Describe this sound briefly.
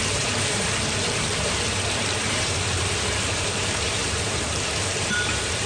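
Pounded chilli and garlic paste frying in hot oil in a wok as it is stirred.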